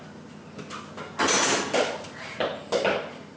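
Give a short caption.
A basketball hitting a mini hoop's backboard and rim and bouncing on the floor.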